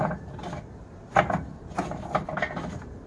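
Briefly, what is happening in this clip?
Kingsford charcoal briquettes clattering and knocking together as they are set by hand into a kamado grill's firebox, in irregular clicks and short rattles.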